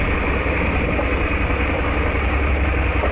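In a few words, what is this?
motorcycle engine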